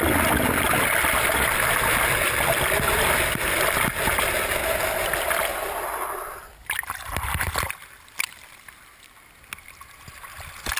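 Water rushing past a GoPro in its waterproof housing while it is towed underwater on a plana board. A few knocks come about six to seven seconds in, then the rush falls away to a low hiss, and bubbling churns back in near the end.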